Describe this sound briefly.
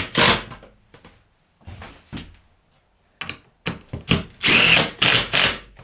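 Cordless impact driver driving screws: a run of about seven short bursts in quick succession.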